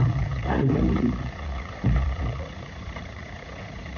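A man's low voice speaking briefly and trailing off, then a soft low thump about two seconds in, followed by near silence.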